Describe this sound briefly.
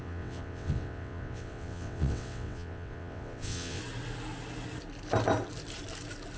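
Kitchen food-prep sounds: scattered knocks and taps as garlic cloves are handled and cut with a knife on a cutting board.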